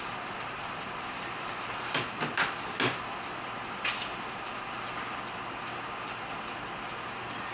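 A few short, light clicks and knocks, four of them over about two seconds, from a katana being handled and set down, over a steady low hum.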